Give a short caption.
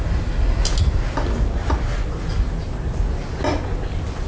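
Scattered light clicks and taps of small hard objects being handled, irregularly spaced.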